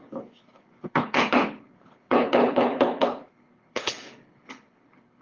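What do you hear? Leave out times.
Claw hammer tapping an MDF brace into place on an MDF plate in two quick runs of taps.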